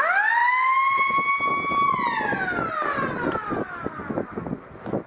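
A single siren blast: the pitch winds up quickly, holds steady for about two seconds, then slowly winds down as it coasts off, in the manner of a motor-driven siren. A few scattered clicks follow near the end.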